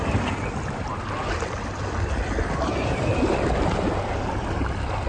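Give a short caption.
Water rushing and splashing steadily along the hull of a boat under way, churned up by a giant bluefin tuna being towed alongside to swim it.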